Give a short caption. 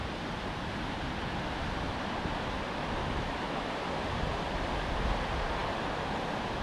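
Steady rush of water from the Skógá river's waterfalls, with wind buffeting the microphone.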